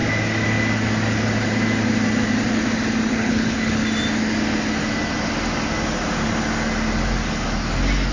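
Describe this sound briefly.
Heavy diesel engines of a wheel loader, tractor and loaded truck running hard while the truck is towed out of mud.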